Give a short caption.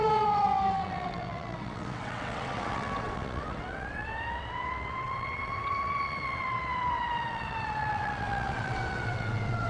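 Fire truck siren winding down.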